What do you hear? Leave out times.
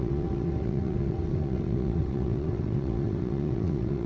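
Boeing 777-200ER's General Electric GE90 turbofan engines running at climb thrust just after takeoff, heard inside the cabin beside the wing: a steady, even engine noise with a held mid-pitched tone running through it.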